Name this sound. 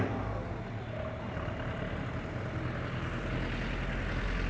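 bus engine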